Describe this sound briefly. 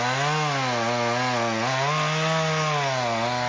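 Husqvarna 435 two-stroke chainsaw cutting into an aspen trunk, its engine speed rising and falling over and over as it works through the wood.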